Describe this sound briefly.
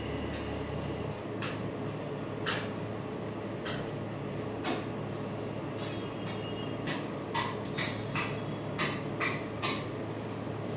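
Steady hum of an ice cream roll machine's refrigeration unit, with metal spatulas scraping and knocking on its frozen steel pan. The knocks are scattered.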